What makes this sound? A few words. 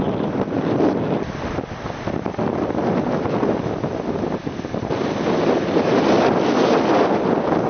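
wind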